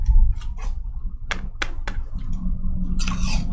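Trading cards being handled on a tabletop: several light clicks and taps over the first two and a half seconds, then a short rustling swish a little past three seconds in.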